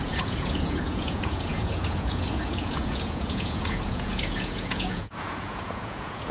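Water trickling and dripping into the stone basin of a Shinto shrine's temizuya purification fountain. It cuts off abruptly about four and a half seconds in.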